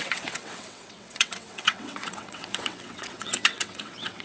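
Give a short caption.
Ratchet wrench clicking in short, irregular runs, with light metal clinks, as the wheel nuts on a tractor's front wheel are undone.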